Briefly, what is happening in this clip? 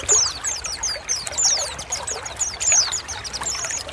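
Many white-eyes (pleci) chirping and twittering together in fast, overlapping calls, over a steady sound of trickling water. It is a flock or colony 'ngalas' recording used as a lure to set caged pleci singing.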